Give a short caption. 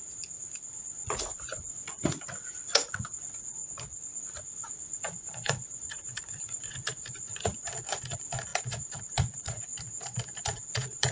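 Small precision screwdriver turning a screw into a laptop's plastic underside: faint irregular clicks and scrapes.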